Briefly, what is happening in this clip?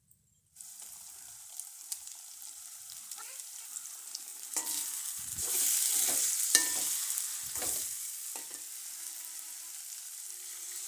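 Masala frying and sizzling in a metal kadai while a wooden spatula stirs and scrapes through it, with frequent short scrapes and knocks against the pan.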